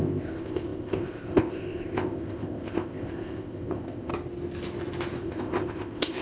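Knife and spoon scraping mayonnaise out of a jar and spreading it on slices of soft white bread: scattered light scrapes and clicks at an irregular pace. A steady faint hum runs underneath.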